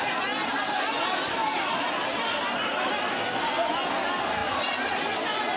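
A large crowd of people talking over one another, a steady loud hubbub of many voices with no single speaker standing out.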